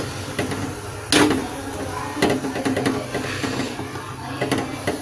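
Cookware knocking at the pot: one sharp clack a little over a second in, then a few softer taps, over a faint background hiss.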